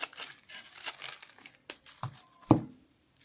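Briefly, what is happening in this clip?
A utility knife blade shaving dry, powdery soap off a bundle of leftover soap bars stuck together, in runs of dry, crunchy scraping strokes.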